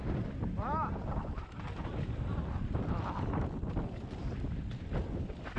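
Mountain bike riding down a dirt forest singletrack: wind buffets the microphone over a steady rumble of tyres on the trail, with frequent knocks and rattles from bumps. About a second in, a brief pitched sound rises and falls.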